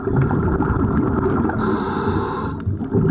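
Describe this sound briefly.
Scuba regulator breathing heard underwater: breath after breath of exhaled bubbles rumbling and gurgling, with a short hiss from the regulator on each inhale.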